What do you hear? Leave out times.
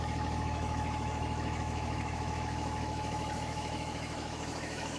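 Small tractor engine running steadily while driving a high-pressure sprayer pump.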